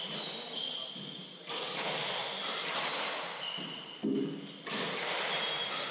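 A hardball doubles squash rally: the ball is struck and smacks off the court walls every second or so, with sneakers squeaking on the court floor. The loudest hit, about four seconds in, has a short hollow ring.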